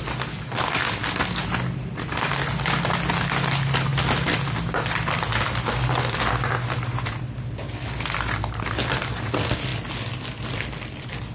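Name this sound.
plastic bag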